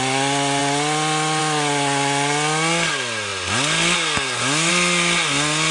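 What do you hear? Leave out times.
Chainsaw cutting through a dead tan oak trunk.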